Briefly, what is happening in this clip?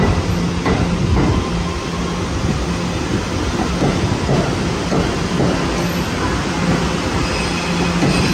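Kawasaki R211A subway train running along the track, its wheels knocking over rail joints at irregular intervals, with a low hum that comes and goes under a steady rumble.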